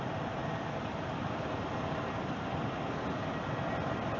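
Steady rumble of a CRJ regional jet's rear-mounted turbofan engines as it rolls out on the runway just after touchdown, with a faint engine whine over the noise.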